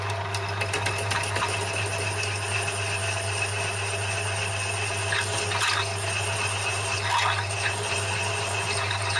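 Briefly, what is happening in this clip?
Metal lathe running, with a twist drill cutting into a tool-steel workpiece held in a milling slide. There is a steady motor and drive hum under a scratchy, rasping cutting noise.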